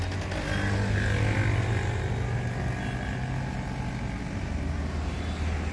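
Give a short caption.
Road traffic running past on a city bridge: a steady low rumble of vehicle engines.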